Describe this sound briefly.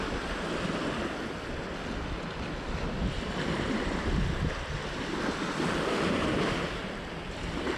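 Small waves breaking and washing up on a sandy beach, rising and falling, with wind buffeting the microphone.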